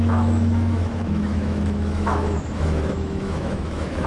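A low, steady drone of held tones that step down in pitch about a second in and again near three seconds, with a faint brief squeak about every two seconds.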